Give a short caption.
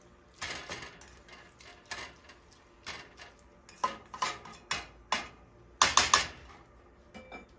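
A spatula stirring ground-meat chili in a stainless steel pot, making irregular scrapes and clicks against the pot, with a wet stirring sound from the sauce.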